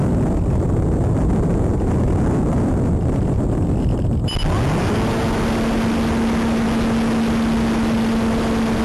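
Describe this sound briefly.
Multiplex Cularis electric model glider heard through its on-board camera: loud wind rush over the microphone with the motor's steady hum.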